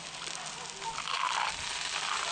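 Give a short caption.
Knife cutting and scraping grilled meat on a wooden board, small clicks and scrapes at an uneven pace, over the faint crackle of embers.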